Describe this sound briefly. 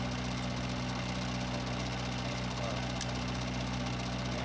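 A steady, even engine-like drone with a low hum that does not change.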